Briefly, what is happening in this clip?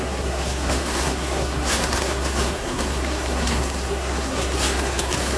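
Plastic shrink-wrap on a stack of parchment paper liners crinkling in short, scattered crackles as a hand presses and moves it, over a steady low hum.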